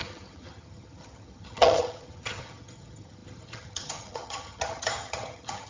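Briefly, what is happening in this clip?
Scattered clicks and light clatter of wires and clips being handled at a battery's terminals.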